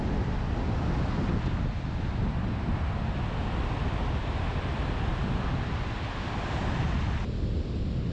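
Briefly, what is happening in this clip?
Ocean surf washing onto a sandy beach, with wind noise on the microphone.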